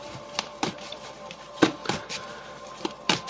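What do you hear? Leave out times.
Tarot deck being shuffled by hand.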